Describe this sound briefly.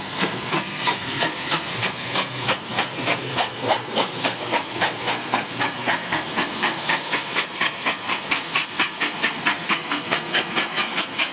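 Steam tank locomotive BR 75 1118 starting away: a steady hiss of steam.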